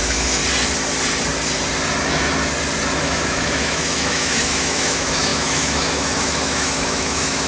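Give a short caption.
Pressure washer running, its water jet hissing against a fish's skin and the board beneath to blast off scales and slime, over a steady machine hum.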